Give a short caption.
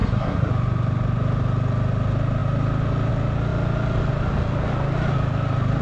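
Motorcycle engine running steadily at low road speed in a low gear, heard from the rider's seat with wind and road noise.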